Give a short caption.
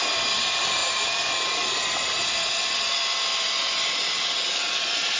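A few short clicks.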